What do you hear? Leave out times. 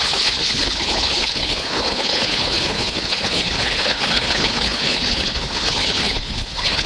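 Freight cars of a manifest train, mostly loaded tank cars, rolling past close by: steel wheels on the rails making a steady, loud rumble and clatter over the rail joints.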